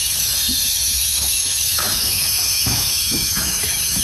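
Compressed air hissing steadily out of the crankcase drain/fill opening of a Honda single-cylinder kart engine under a leak-down test, with a few faint ticks. The hiss is air leaking past the piston rings into the crankcase, normal for these engines because their ring gaps are so big.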